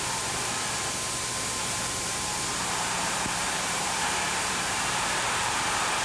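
Steady noise of a large arena crowd, heard through the hiss and hum of an old broadcast recording; the crowd grows a little louder about halfway through.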